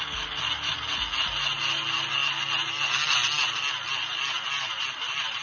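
Small handheld rotary tool spinning a polishing wheel against the black barrel of a fountain pen: a steady whir with a hissing rub that cuts off suddenly.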